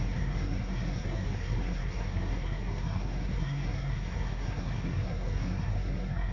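Tractor engine running steadily at about 1300 rpm, heard from inside the cab, driving a feeder wagon as it unloads feed.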